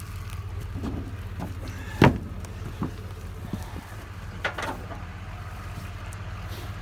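Boots and a round hay bale being shoved across a wooden flatbed trailer deck: one heavy thud about two seconds in, then a few lighter knocks. A vehicle engine idles underneath with a steady low rumble.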